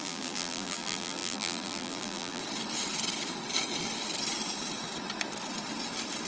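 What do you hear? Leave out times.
Wood lathe running while a turning tool cuts a spinning segmented wood blank, throwing off shavings in a steady rough scraping.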